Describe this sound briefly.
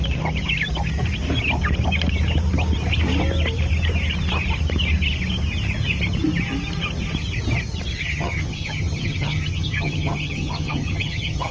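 A flock of young Aseel and Erode chicks peeping and cheeping continuously, many short high calls overlapping.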